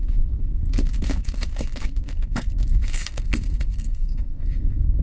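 A fish flopping and slapping on a fiberglass boat deck after being swung aboard on a topwater lure: a run of clattering knocks lasting about two and a half seconds, over a steady low rumble.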